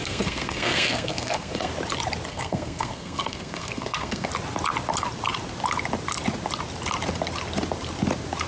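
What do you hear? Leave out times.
A black Labrador chewing a treat: faint, irregular crunching and clicking of teeth, with a few louder crunches.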